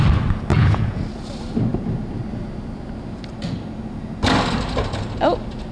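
A basketball bounced twice on a gym floor, two sharp thuds half a second apart, as a free throw shooter dribbles before shooting; a few seconds later a single louder bang, the ball striking the hoop on the shot.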